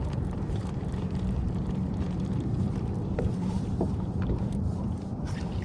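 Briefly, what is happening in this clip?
Steady wind and water noise around a kayak at sea, with wind on the microphone, while a fishing reel is wound in to bring up a hooked squid.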